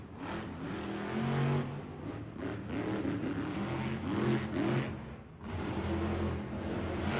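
Monster truck's supercharged V8 engine revving hard, its pitch rising and falling again and again as the truck drives the dirt course and launches off a jump.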